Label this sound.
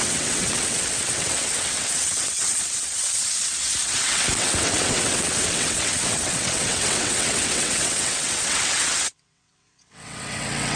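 engine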